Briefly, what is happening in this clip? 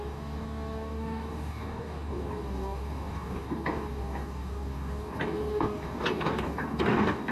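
Kobelco SK200 hydraulic excavator's diesel engine running with a steady hum while the bucket works a tree stump out of the ground.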